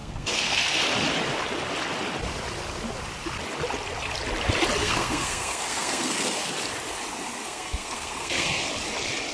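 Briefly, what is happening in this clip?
Small ocean waves washing in among rocks and over sand.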